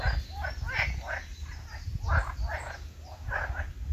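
Frogs croaking from a pond: short, rasping croaks about three a second, irregular and overlapping, as from several frogs. A low rumble runs underneath.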